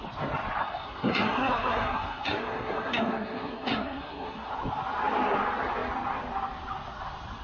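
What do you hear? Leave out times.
Wind buffeting the microphone over the steady noise of motorway traffic.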